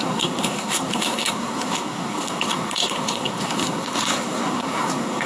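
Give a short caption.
Light clicking and crackling of thin plastic bottle blades being bent and worked with pliers.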